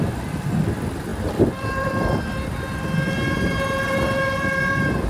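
A vehicle horn sounds one long, steady blast from about one and a half seconds in until just before the end, over a low background rumble, with a sharp knock just before the horn starts.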